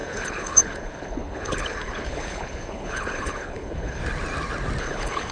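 Wind rumbling on the microphone, with small waves lapping at the water's edge.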